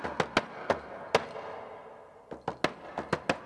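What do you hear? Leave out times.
Shaman's hide frame drum struck by hand.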